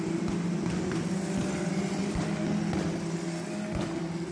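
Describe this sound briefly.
A field of Formula 4 single-seater race cars accelerating away from the starting grid, many engines revving hard and climbing in pitch through the gears, overlapping one another.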